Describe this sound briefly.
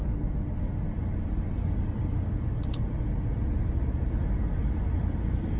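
Road noise heard from inside a moving car: a steady low rumble of tyres and engine at speed.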